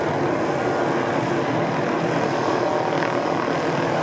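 Helicopter hovering close by, its rotor and engine running steadily with no change in level.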